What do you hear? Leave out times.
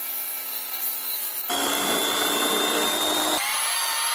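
Power woodworking tools running in turn: a table saw with its blade under a wooden table top, cutting plywood and pine boards through several passes.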